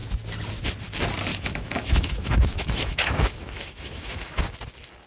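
Handling noise from a phone carried in a pocket: clothing rustling over the microphone, with a few muffled thumps of footsteps.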